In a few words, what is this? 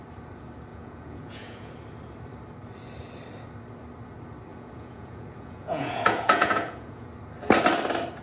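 barbell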